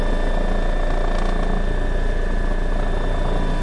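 MBB Bo 105 helicopter heard from inside the cockpit in flight: the steady high whine of its two turbine engines over the dense, fast-beating low rumble of the four-blade rotor.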